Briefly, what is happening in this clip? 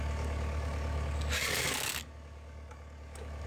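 An engine idling steadily.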